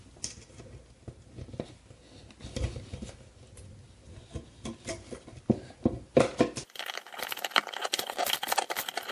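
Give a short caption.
Handling noise from wiring work in a metal electrical box: irregular small clicks, scrapes and rustles as wires are bent and a small screwdriver fastens a ground wire.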